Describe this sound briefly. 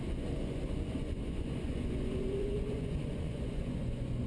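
Nissan GT-R R35's twin-turbo 3.8-litre V6 heard from inside the cabin on track, with tyre and road noise.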